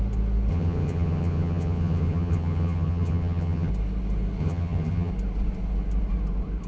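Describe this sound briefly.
Vehicle engine and road rumble heard from inside the cab while driving slowly.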